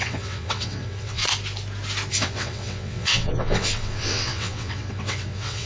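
Power cable being handled and plugged in: small clicks and two sharp clicks, about one and three seconds in, the second followed by about a second of rustling, over a faint steady low hum.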